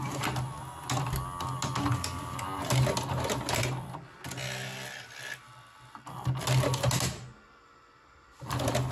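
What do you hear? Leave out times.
Sony SLV-X312 VHS video recorder's tape-transport mechanism running with its cover off: a steady motor hum with gears, levers and loading arms clicking and clattering as a VHS cassette is drawn in, threaded and later ejected. The hum drops out briefly a few times between stages of the mechanism's cycle.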